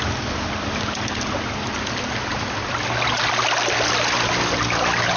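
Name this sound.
waves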